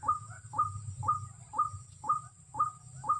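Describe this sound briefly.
White-breasted waterhen (ruak-ruak) call.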